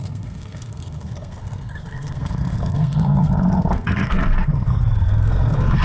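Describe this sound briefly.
Sound-designed monster roar for a horror film.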